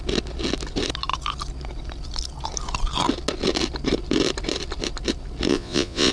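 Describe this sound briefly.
Dry edible clay being chewed close to a small microphone.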